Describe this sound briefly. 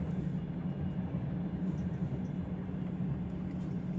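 Steady rumble of a train running at speed, heard from inside the carriage, with a few sharp clicks.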